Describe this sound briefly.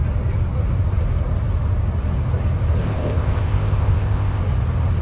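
Inside a school bus at freeway speed: a steady low rumble of engine and tyre noise.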